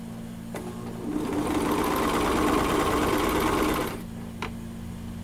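Brother 2340CV coverstitch machine sewing. It starts about a second in, runs steadily for about three seconds, then stops abruptly. A light click comes just before it starts and another just after it stops.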